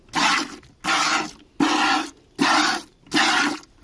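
A cow milked by hand into a bucket: squirts of milk striking the bucket in a steady rhythm, about one and a half a second.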